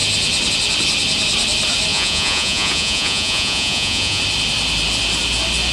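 A dense chorus of summer cicadas: a loud, steady, high shrill with a faint pulsing beat, over a low steady hum.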